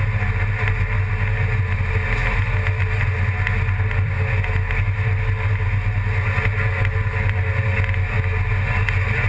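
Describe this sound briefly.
A steady, unchanging engine drone with a strong low hum.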